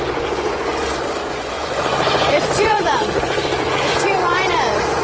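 Open safari vehicle's engine running steadily as it drives along a dirt track, with brief voices calling out twice in the middle.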